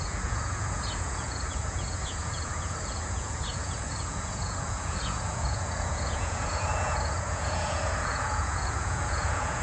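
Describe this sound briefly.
Late-summer crickets chirping in an even, steady rhythm, with a continuous high insect drone above them and a low rumble underneath.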